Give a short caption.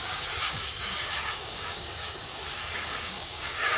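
Gravity-feed airbrush hissing in bursts as its trigger is pressed and released, spraying thinned enamel onto a model car body.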